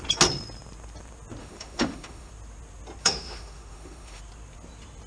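Metal latches on the rear ramp door of an enclosed cargo trailer clanking as they are worked open: three sharp clanks about a second and a half apart, the first and last with a brief metallic ring.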